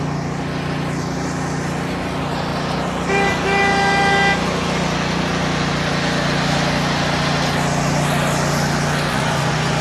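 A steady low engine-like hum, with a vehicle horn tooting twice about three seconds in, a short toot then a longer one.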